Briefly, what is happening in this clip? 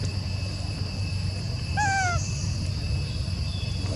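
Forest ambience: a steady high insect drone with scattered small bird chirps.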